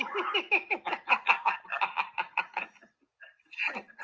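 Hearty laughter in quick repeated bursts, breaking off briefly near the end and then starting up again.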